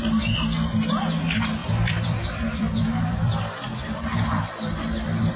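Small birds chirping: short, quick, downward-sliding chirps a few times a second, over a low steady drone.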